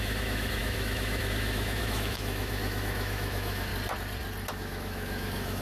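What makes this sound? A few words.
car engine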